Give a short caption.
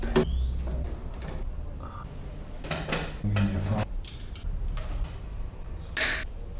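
Scattered light clicks and knocks of hand work on surface-mounted electrical conduit and ceiling light fittings.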